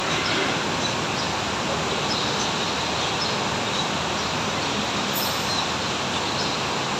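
Near-quiet room tone of a large prayer hall: a faint, steady hiss with no voices.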